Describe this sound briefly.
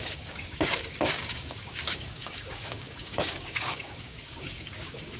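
Rice grains tipped from a bamboo basket into an aluminium pot and worked by hand, pattering with sharp separate ticks against the pot.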